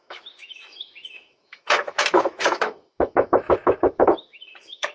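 Someone knocking hard and repeatedly on a front door: a group of about four knocks, then a rapid run of about eight, then two single knocks near the end. Birds chirp faintly in the background.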